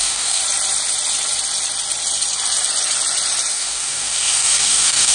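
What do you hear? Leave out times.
Marinated bone-in chicken pieces sizzling in shallow oil in a nonstick pan as they are laid in by hand.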